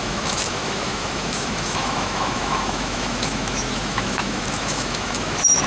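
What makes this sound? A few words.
ambience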